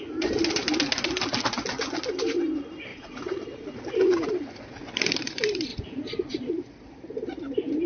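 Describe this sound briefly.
Domestic pigeons cooing, several birds overlapping almost without pause.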